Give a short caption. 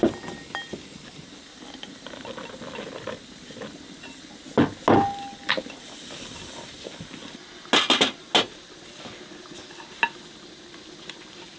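Metal utensil clinking against a glass mixing bowl and ceramic bowls during batter mixing.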